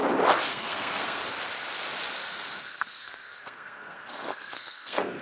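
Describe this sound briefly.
Wind rushing over a skydiver's camera microphone under an open parachute, swelling and fading in gusts, with a few short buffeting thumps.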